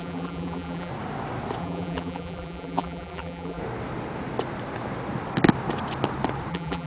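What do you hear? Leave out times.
Soccer ball tapping off a shoe in irregular single touches as it is juggled, over a steady hiss.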